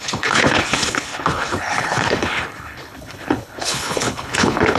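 Hardcover picture book being handled and its pages turned: faint scattered knocks, taps and paper rustles.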